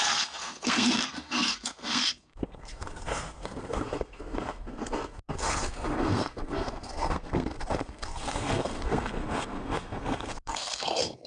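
Freezer frost being bitten and chewed close to a microphone: crisp crunching and scraping of packed frost, broken by abrupt cuts between takes.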